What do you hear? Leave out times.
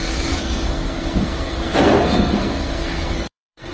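Steady rumbling noise in a sand-casting foundry.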